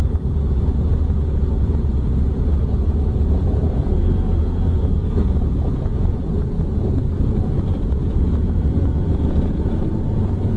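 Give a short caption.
Scania K310 coach engine heard from inside the passenger cabin while driving, a steady low drone.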